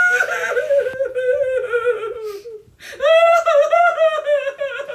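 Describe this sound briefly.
High-pitched pretend crying voiced for a girl puppet: two long, wavering whimpering wails.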